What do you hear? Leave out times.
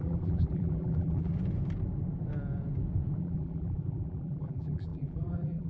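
Steady road and engine noise heard inside a car's cabin at highway speed on wet pavement, a constant low rumble.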